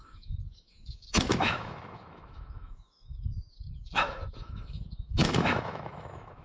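Two shotgun shots about four seconds apart, each with a fading echo, and a quieter bang a second before the second shot. Faint thin high bird calls chirp in between.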